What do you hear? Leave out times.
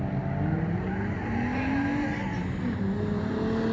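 Drift car's engine revving up and down as the car slides around the course, with tires screeching.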